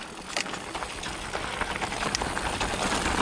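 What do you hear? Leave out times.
2021 Polygon Siskiu N7 mountain bike ridden along a dirt trail: a steady rush of tyres on dirt with scattered rattles and knocks from the bike.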